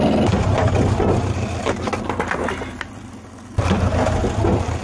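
A skateboard rolling on asphalt with a series of sharp clicks and knocks, over the low hum of a small car driving alongside. The sound drops out after about three seconds, then comes back suddenly with a loud knock from the board as the skater jumps the car.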